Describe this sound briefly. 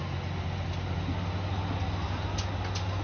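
Steady hum of a heavy machinery engine running nearby on a construction site.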